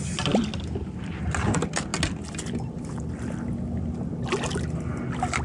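Bow-mounted electric trolling motor humming steadily under water noise around the boat, with a few sharp clicks and knocks from handling the rod and reel.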